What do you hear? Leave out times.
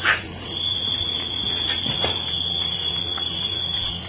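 A steady, unbroken high trill of insects, crickets or similar, runs throughout, with a few faint ticks and taps over it.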